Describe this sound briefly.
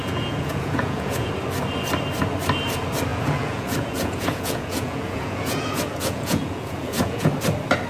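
Kitchen knife chopping fresh coriander on a wooden board.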